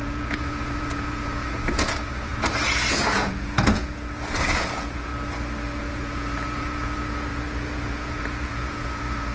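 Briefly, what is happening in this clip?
Hand tools clicking and knocking against a TH350 automatic transmission case while the accumulator cover snap ring is being worked out, over a steady background hum.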